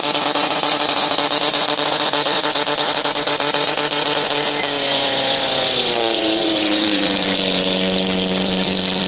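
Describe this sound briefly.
Portable fire pump's engine revving up in two or three steps to high speed and running there while it drives water through the hose lines to the target nozzles.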